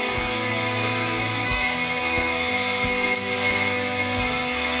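Hydraulic press running with a steady motor and pump hum as its red-hot ram bears down on an aerosol can, with a brief crackle about three seconds in as the can starts to give way.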